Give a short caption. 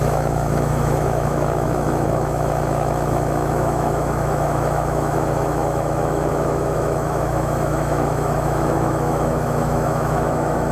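A 13-horsepower high-pressure washer running steadily at full pressure: a constant engine drone under the hiss of water blasting from a double-barrel spray gun against a plywood board.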